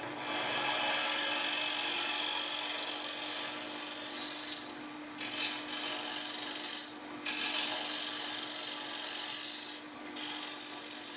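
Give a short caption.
A Boxmaster scraper cutting a wooden handwheel spinning on a wood lathe: a steady rasping cut that throws off shavings.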